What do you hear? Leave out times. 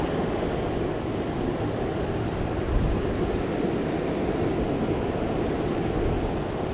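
Steady rush of a river running fast over rapids, an even wash of water noise with some low wind rumble on the microphone.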